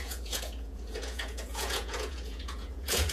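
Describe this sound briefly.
Paper butter wrapper rustling and crinkling as a stick of soft butter is unwrapped.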